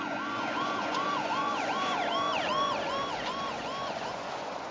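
Police car siren in a fast yelp, its pitch sweeping up and down about twice a second, dying away about four seconds in.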